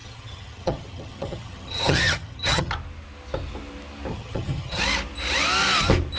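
Cordless drill-driver tightening the mounting screws of a deadbolt's interior thumb-turn plate in four short bursts, each whirring up and winding down: two a little over one and a half seconds in and two more later on. Small clicks and knocks from handling come between the bursts.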